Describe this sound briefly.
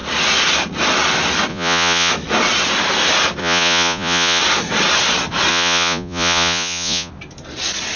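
Cast-iron sole of a Stanley Bailey No. 7 jointer plane being lapped flat on adhesive sandpaper over plate glass.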